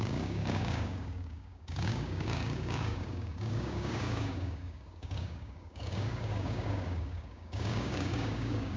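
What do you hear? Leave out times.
1986 Harley-Davidson 883 Sportster's air-cooled Evolution V-twin running.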